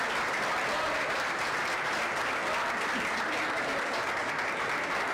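A large crowd applauding, many hands clapping at once in a steady, sustained applause.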